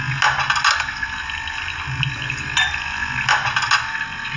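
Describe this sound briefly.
Espresso machine running as a shot pours into a glass: a steady machine hum with liquid running.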